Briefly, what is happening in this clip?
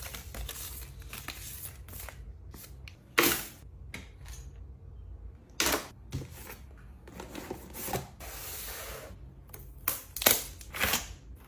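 Foil and plastic skincare sachets and sheet-mask packets being handled, crinkling, with sharp taps and clicks.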